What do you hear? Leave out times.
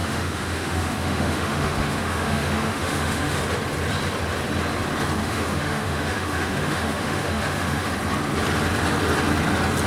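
Snack food extruder production line running: a steady mechanical drone with a low hum and a faint thin high whine.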